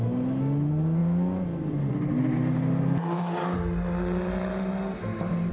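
Jaguar C-Type recreation's 3.4-litre straight-six engine revving under acceleration: its pitch rises, drops at a gear change about one and a half seconds in, then climbs again. The sound changes abruptly a little past halfway, with a brief rush of noise.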